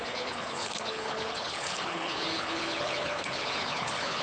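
Tortoise biting and chewing a zucchini leaf, with a few faint crisp clicks. Faint bird chirps sound over steady background noise.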